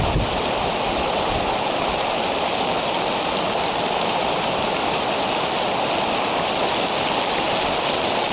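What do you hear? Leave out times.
Steady rain falling around a bald eagle nest camera's microphone.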